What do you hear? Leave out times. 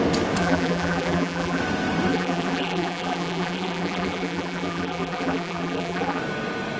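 Gotha T2-62 tram rolling slowly over the depot tracks.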